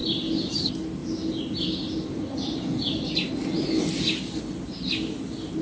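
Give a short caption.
Birds chirping continually, with a steady low sound underneath and a few sharp knocks.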